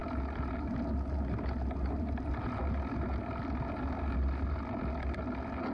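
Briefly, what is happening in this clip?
Steady wind rumble on a bike-mounted action camera's microphone as a mountain bike rides through grass, with a constant higher hum over it.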